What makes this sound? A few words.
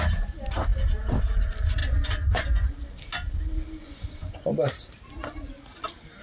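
hammering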